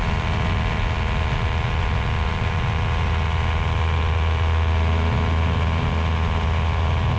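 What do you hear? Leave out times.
Quad City Challenger II ultralight's engine and propeller throttling up to full power for the takeoff run.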